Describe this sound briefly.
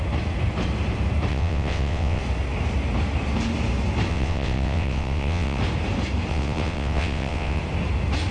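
Heavy railway wagon rolling on track: a steady low rumble with occasional faint clacks of the wheels.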